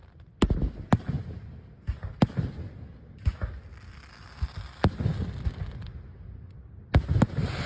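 Aerial firework shells bursting overhead: about eight sharp bangs at uneven intervals, two in quick succession about six and a half seconds in, followed by a lingering hiss.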